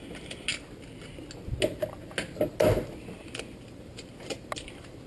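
Eggs being cracked into a stainless steel bowl: a cluster of sharp taps and clicks of shell against metal, loudest about three seconds in, with smaller clicks of shell and bowl around it.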